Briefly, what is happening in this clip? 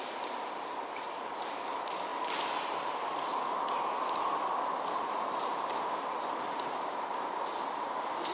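Boxing gloves striking and feet shuffling on a gym floor during a punching drill.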